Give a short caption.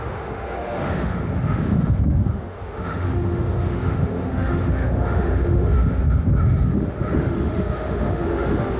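Crows cawing repeatedly from a treetop flock over a steady low outdoor rumble.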